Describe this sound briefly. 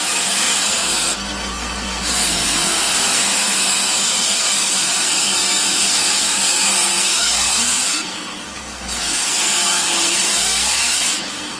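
Angle grinder fitted with a sanding disc and mounted under a table as a disc sander, running with a steady motor hum while wood is sanded against the disc. The sanding makes a hissing rasp that stops each time the wood is lifted.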